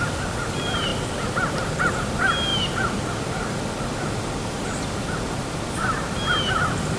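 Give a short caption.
Birds calling off and on over a steady outdoor hiss.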